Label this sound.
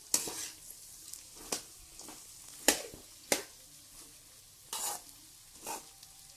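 spatula stirring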